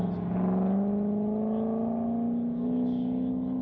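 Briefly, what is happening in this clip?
Car engine running on an autocross course.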